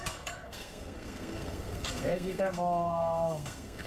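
Metal spatulas clicking and scraping on a hot teppanyaki griddle while vegetables and fried rice sizzle. A rapid run of spatula taps comes in the first second. A little past the middle, a voice holds one long note for about a second.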